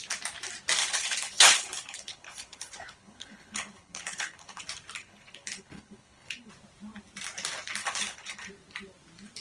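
Plastic blind-bag packaging crinkling in irregular bursts as it is handled and pulled open, loudest about one and a half seconds in.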